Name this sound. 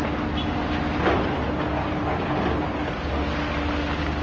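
machine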